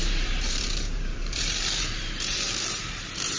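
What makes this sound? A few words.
vehicle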